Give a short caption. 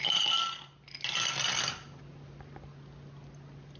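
A whisk beating instant coffee, sugar and hot water in a glass carafe.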